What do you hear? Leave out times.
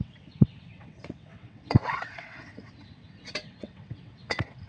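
A steel ladle clinks and scrapes against a steel wok and bowl as boiled taro flowers are scooped out of their cooking water. There are scattered sharp clinks.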